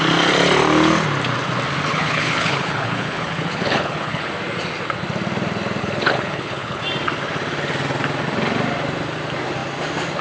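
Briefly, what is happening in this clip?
Engine and road noise heard from a moving vehicle in traffic.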